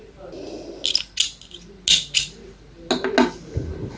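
Hands handling a crocheted doll head and its embroidery thread: soft rustling with a few sharp clicks, two close pairs about one and two seconds in and a short cluster near the end.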